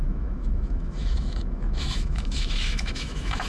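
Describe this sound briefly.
A page of a hardcover picture book being turned by hand: a few papery rustles and scrapes as the sheet slides over.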